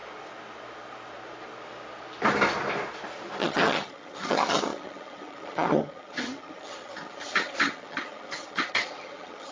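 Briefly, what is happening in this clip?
Handling noise: a storage box being pulled from under a bed and a small wooden block being picked up and moved. There are a couple of knocks.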